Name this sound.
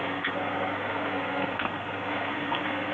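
keyboard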